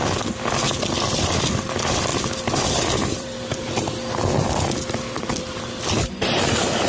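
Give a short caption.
Vacuum cleaner running with its wand sucking a carpet full of confetti, sequins, glitter and beads: the debris crackles and rattles up the tube, over a steady motor whine.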